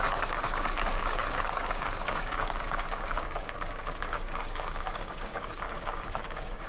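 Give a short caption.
Homemade 12 V coil-driven model engine built from wooden ice-cream sticks, running with a fast, dense clicking clatter from its coils and wooden gear train.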